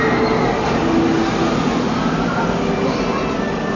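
Amusement-park monorail train running along its track, heard from the carriage: a steady rumble with faint whining tones drifting in and out.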